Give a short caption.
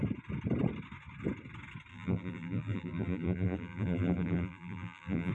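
An ACE 14XW pick-and-carry crane's engine runs steadily while the crane lifts a heavy load.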